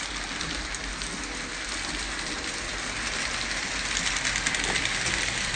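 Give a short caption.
Fleischmann H0 model trains running on metal track.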